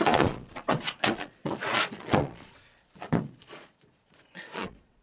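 Plywood camper panels being shoved into a pickup bed: a scraping slide, then a run of wooden knocks and thuds as the piece is seated.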